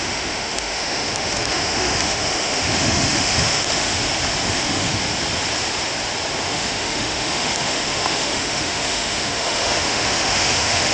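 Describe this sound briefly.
Heavy surf of large storm waves breaking and washing over a rocky shore.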